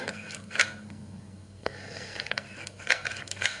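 Trigger and feed mechanism of a hot-melt glue gun clicking as it is squeezed repeatedly, pushing a polyamide filler stick through to purge the leftover melt into a silicone mould. There are a few separate sharp clicks, then several in quick succession near the end.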